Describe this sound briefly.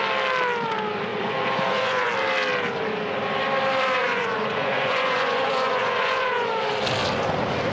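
V8 Supercar racing engines (Holden Commodore and Ford Falcon, 5-litre V8s) running hard on track, the engine note climbing and stepping down through gear changes.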